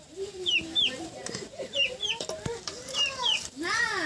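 Chickens clucking, mixed with high, short, falling peeps that come two at a time, and a longer rising-and-falling call near the end. A couple of sharp clicks about halfway through, like a metal ladle knocking the aluminium rice pot.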